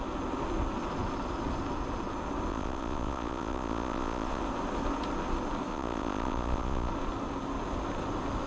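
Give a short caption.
Wind buffeting a handlebar-mounted microphone, over the steady rumble of tyres on asphalt, as a Ride1Up Cafe Cruiser e-bike rides along at speed.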